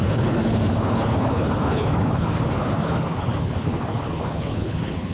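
Insects droning steadily at one high pitch, over a constant low rumble of outdoor noise that fades a little toward the end.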